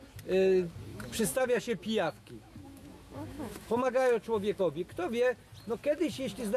Poczopek, Silvarium, Polska - Opowieść o soku brzozowym, cz.2
opowieść o tym jak się pozyskuje sok z drzewa brzozowego
Polska, European Union